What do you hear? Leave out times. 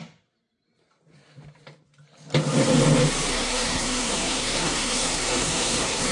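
A 175 rpm rotary floor machine running steadily, its pad scrubbing carpet in very-low-moisture encapsulation cleaning.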